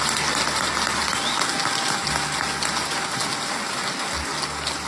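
Audience applauding, the dense clapping thinning out and fading away over the few seconds.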